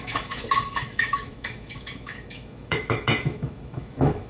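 A spatula stirring brown sugar into hot water in a half-gallon glass jar: irregular scrapes and light clinks against the glass, with a few louder knocks in the second half.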